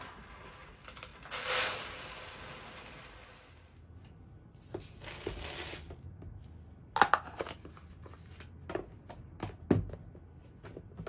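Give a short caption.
Dry rice poured from a plastic bag into a plastic storage container.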